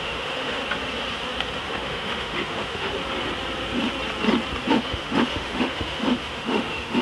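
Honeybees buzzing around an open log hive and a piece of brood comb taken from it. A steady hum runs throughout, and from about halfway louder buzzes come and go a few times a second.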